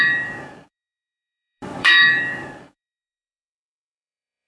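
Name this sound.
metal clang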